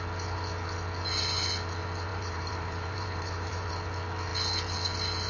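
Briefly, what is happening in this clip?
Scissors snipping through a rubber pen ink sac.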